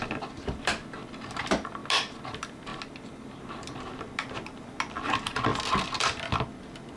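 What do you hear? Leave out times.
Scattered light clicks and taps of plastic being handled: filament in its Teflon sleeve being worked into the cutting slot of a filament splicer.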